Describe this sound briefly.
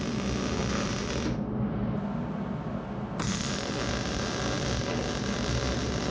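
Wire-feed welder laying welds on a steel canopy post.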